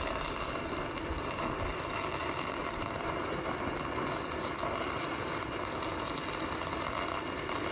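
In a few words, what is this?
arc welder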